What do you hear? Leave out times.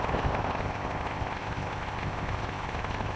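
Helicopter engine and rotor noise heard from on board, a steady drone.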